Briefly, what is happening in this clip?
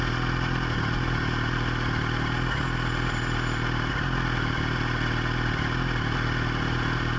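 Yamaha YZF-R1's inline-four engine idling steadily, with no revving.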